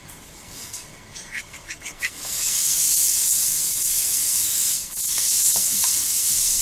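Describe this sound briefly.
Metal spoon stirring gritty dental stone and water in a ceramic bowl: a few light clicks and scrapes.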